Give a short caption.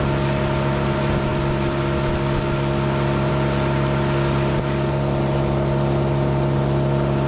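A small river boat's outboard motor running steadily at cruising speed, a constant droning hum with water and wind noise beneath it.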